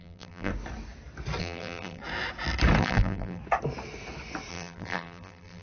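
A genuine Wago 221 lever connector pulls off its 1.5 mm cable under a hard tug and hits the wooden bench with one sharp knock about halfway through, followed by a couple of lighter clicks. The connector's grip on the conductor has given way. Faint rustling of the strained cable comes before the knock.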